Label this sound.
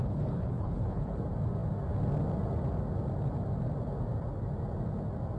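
roar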